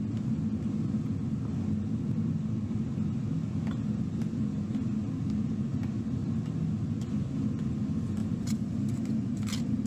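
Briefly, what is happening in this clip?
A steady low rumble throughout.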